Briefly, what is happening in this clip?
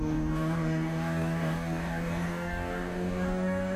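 Spec Miata race car's four-cylinder engine pulling hard, heard from inside the cockpit.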